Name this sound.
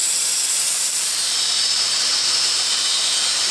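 hammer and anvil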